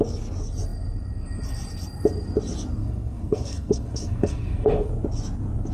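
Dry-erase marker writing on a whiteboard: faint, irregular taps and short squeaky strokes as digits are written.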